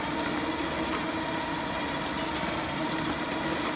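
Duplo 1060 collator tower running with a steady mechanical hum. Sheets are fed through with short swishes, the clearest about two and a half seconds in, as the machine collates a set into its delivery tray.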